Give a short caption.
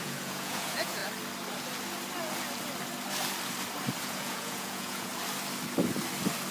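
Motorboat engine running steadily under way, with water rushing past the hull and wind on the microphone.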